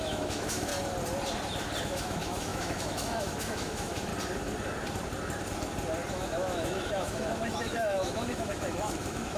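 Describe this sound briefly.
Indistinct chatter of many people talking at once over a steady low hum.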